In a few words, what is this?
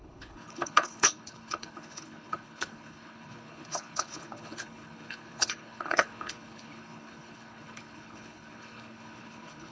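metal bracket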